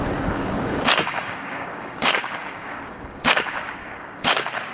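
ISSC MSR MK-22 semi-automatic .22LR rifle firing four single shots a little over a second apart, each sharp crack followed by a short fading echo.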